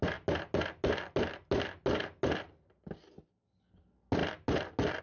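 Hammer striking the steel rod of a Lee Loader die set in quick blows, about nine in a row, a pause of about two seconds, then four more. It is driving a stubborn .45 Colt case out of the sizing die, a case stuck from being fired with too hot a load.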